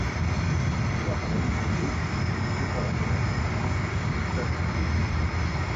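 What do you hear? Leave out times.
Steady running noise of an InterCity passenger coach on the rails, heard from inside the carriage.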